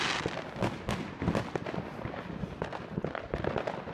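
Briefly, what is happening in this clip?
Fireworks going off close by: many sharp bangs and crackles in quick succession.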